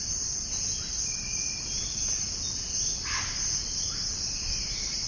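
Steady, high-pitched insect chorus, with a few short, faint bird calls over it.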